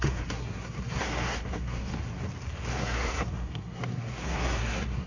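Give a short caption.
Two lather-soaked horse sponges squeezed together in soapy water, squelching as the foam is pressed out.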